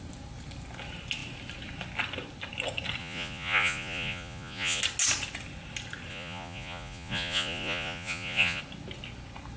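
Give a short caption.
Close-miked chewing of soft stewed oxtail: wet mouth clicks and lip smacks at irregular intervals.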